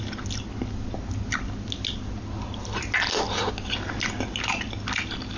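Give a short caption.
Close-miked mouth sounds of a person eating rice and fish curry by hand: irregular wet chewing, lip smacks and occasional crunches.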